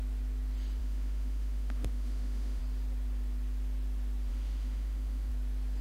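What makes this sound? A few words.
electrical hum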